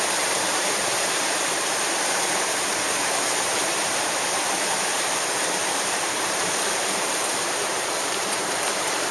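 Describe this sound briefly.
Whitewater rapids rushing steadily on a slalom course.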